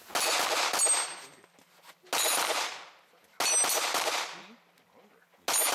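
Pistol-caliber carbine shots at steel targets in four groups a second or two apart, each shot followed by the ring of struck steel.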